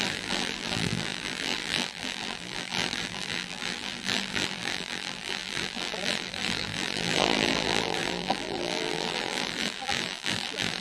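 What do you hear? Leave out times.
Shoreline ambience: a steady rush of small waves and wind, with crackling.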